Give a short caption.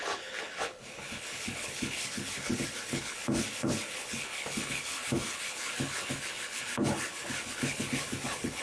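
Woodworking on a wooden hexagon shelf. First a few knocks as the wood is handled.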